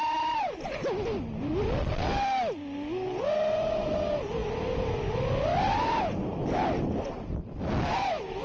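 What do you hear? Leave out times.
FPV quadcopter's motors and propellers whining.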